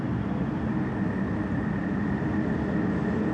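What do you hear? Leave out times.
Steady engine noise with a low hum, growing slowly louder.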